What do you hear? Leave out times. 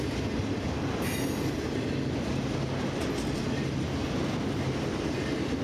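Intermodal freight train of trailer flatcars and double-stack container cars rolling past: a steady rumble of steel wheels on rail with clicking over the rail joints.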